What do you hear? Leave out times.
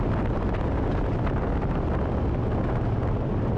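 Motorcycle engine running at road speed under loud wind rush over the microphone.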